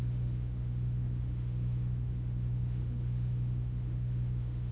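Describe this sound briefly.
Steady low electrical mains hum with recording hiss, in a gap with no speech.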